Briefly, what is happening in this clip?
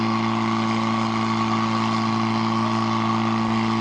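Portable fire pump's petrol engine running at high revs.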